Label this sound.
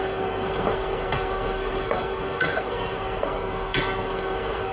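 stirring spatula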